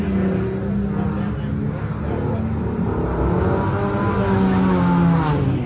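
Engines of banger-racing vans revving hard as they lap a dirt oval. Several engines run at once, their pitch rising and falling, with a pair passing close by partway through.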